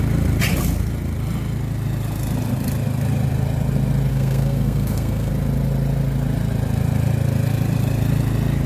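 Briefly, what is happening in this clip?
Toro SnowMaster 824 QXE snowblower engine running steadily while the machine stands still.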